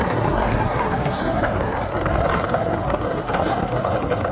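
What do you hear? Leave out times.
Steady rushing noise of a vehicle on the move, wind and road noise over a low engine hum.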